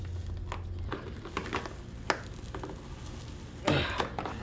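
Adhesive-backed EVA foam boat decking being pried up and peeled off a fiberglass deck: scattered small scratches and clicks, then a louder tearing rasp about four seconds in.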